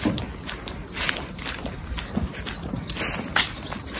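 Footsteps on an asphalt road at a slow walking pace, about one step a second.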